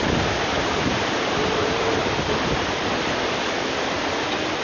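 Wind rushing over a phone microphone outdoors, a steady even hiss, with a faint thin whine about one and a half seconds in and again near the end.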